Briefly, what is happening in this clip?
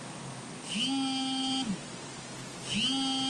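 Sony smartphone vibrating for an incoming call.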